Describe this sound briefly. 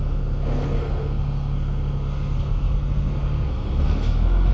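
Dennis Enviro500 MMC double-decker bus's engine running steadily, heard from inside the bus.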